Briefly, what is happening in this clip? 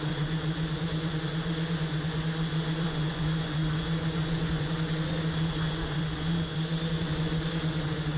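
Electric motors and propellers of a multirotor drone in flight, heard through the camera mounted on the craft: a steady, loud hum with a strong low note and higher overtones.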